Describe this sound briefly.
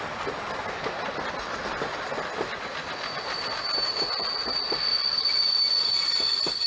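Steam-hauled passenger train, the Ol49 steam locomotive and its coaches, passing close by: a steady rumble of wheels on the rails with irregular clicks at the rail joints.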